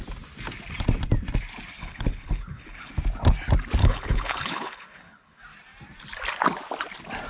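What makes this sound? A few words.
kayak handling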